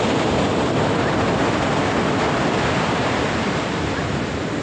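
Ocean surf breaking and washing up the beach, a steady rushing noise that eases off slightly near the end.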